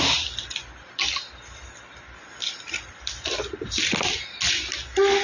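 Rustling and soft knocks from hands handling the artificial tree's branches and ornaments close to the microphone, the loudest a short rush of rustling right at the start. Near the end a child begins humming a tune.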